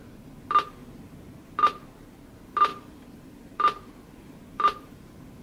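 F3K contest timer beeping once a second, five short beeps of the same pitch, counting down the last seconds of prep time. A longer, louder tone starts right at the end as the timer switches to test time.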